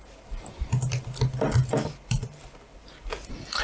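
Computer keyboard keys being typed, a handful of separate faint clicks spread over a few seconds, with a faint low hum under them in the middle.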